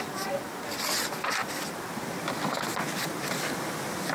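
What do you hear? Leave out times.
Pages of a thick handmade collage journal being turned: quiet, irregular rustles and crinkles of paper and card.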